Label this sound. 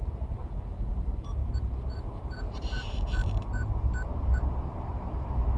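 rumble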